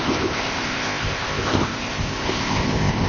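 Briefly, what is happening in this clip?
Small sea waves breaking and washing up the sand in a steady surf.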